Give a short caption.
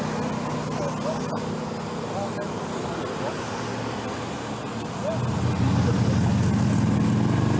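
Motorcade of vans and SUVs driving past, engines running and tyres on tarmac.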